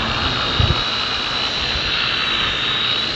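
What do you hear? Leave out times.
Small RC quadcopter's electric motors and propellers running with a steady high-pitched whine.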